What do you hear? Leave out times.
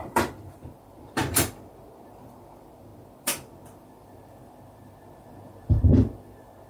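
Handling noises at a radiogram as a record is put on the turntable.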